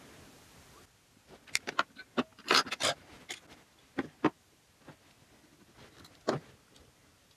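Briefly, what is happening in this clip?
A cordless power tool run in a few short bursts on the engine's fasteners.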